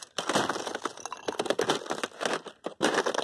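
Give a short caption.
Thin plates of surface ice on a frozen river cracking and crunching under hiking boots, step after step, each footfall a burst of crackling with short pauses between.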